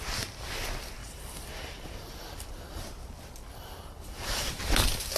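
A golf iron striking the ball once: a single sharp, crisp click about five seconds in. Before it there is only faint rustling.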